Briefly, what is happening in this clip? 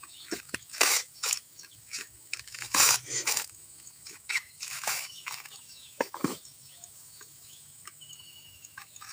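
Dry coconut husk being torn and handled by hand: irregular crackling, tearing crunches with short quiet gaps between them.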